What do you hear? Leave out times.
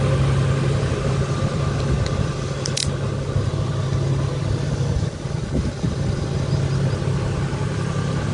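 An engine running steadily at idle, a low even hum.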